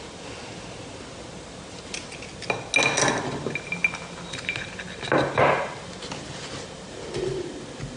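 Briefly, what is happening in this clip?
Tarot cards being shuffled by hand on a tabletop.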